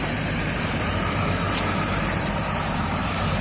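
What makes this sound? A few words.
engine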